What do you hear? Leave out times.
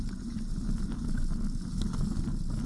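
Specialized Stumpjumper 6Fattie mountain bike ridden fast over a wet, muddy trail: a steady rumble of wind and tyres with frequent knocks and rattles of the bike over bumps.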